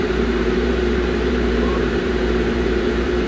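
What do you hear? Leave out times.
A steady mechanical hum in a small room.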